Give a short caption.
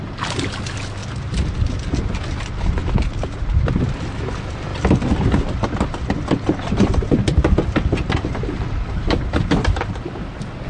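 Small waves slapping and splashing against the hull of a small boat in quick, irregular smacks, over a low wind rumble on the microphone.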